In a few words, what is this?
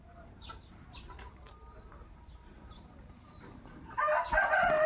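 rooster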